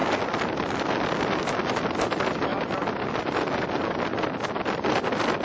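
Wind rushing over and buffeting the microphone in the open bed of a moving pickup truck, a steady flickering rush with the truck's road noise beneath it.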